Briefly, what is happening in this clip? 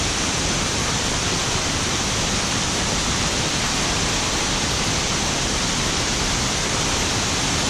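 Steady, loud rush of falling and fast-flowing water from Melincourt waterfall and the stream beside the path.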